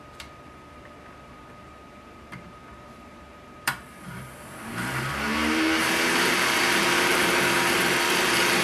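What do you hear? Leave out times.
A few sharp plastic clicks as the kit's snap-together parts are pressed into place.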